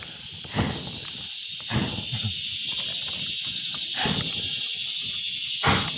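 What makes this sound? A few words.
blowing on fire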